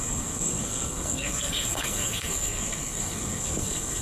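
Steady, high-pitched insect chirring, with a few faint clicks and taps about two seconds in.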